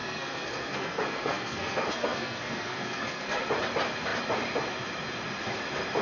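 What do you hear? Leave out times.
Loaded ballast box wagons of a freight train rolling past close by: a steady rumble with a rhythmic clickety-clack of wheels over rail joints, and a high-pitched squeal from the wheels on top.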